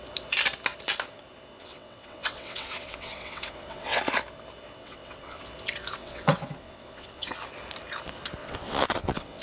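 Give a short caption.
Soft, powdery freezer frost crunching in irregular crisp crackles and crunches.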